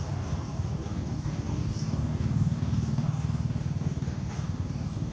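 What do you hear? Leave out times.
A motor vehicle's engine running steadily: a low rumble with a fast, even pulse that holds through the whole stretch.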